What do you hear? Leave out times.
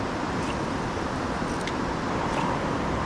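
Steady rush of river water running over a rocky riffle, with a few faint ticks now and then.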